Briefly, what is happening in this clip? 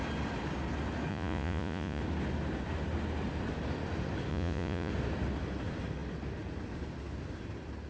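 Freight cars rolling past on the rails.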